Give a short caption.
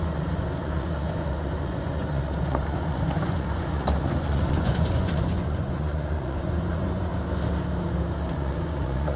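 Bulldozer's diesel engine running steadily under work.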